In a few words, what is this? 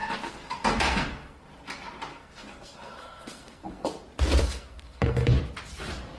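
plastic bag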